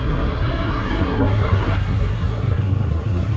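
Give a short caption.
Yamaha FZ motorcycle engine running under way, a steady low drone whose pitch steps up and down a few times, over road and traffic noise.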